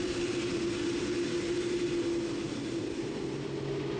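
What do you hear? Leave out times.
A KLM Boeing 747-400's four turbofan jet engines running with a loud, steady hum and rush of jet noise as the jumbo moves along the ground.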